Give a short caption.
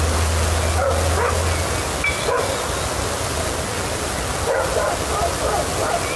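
A dog barking in short runs of two or three barks.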